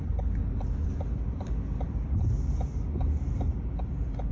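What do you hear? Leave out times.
Car driving, heard from inside the cabin.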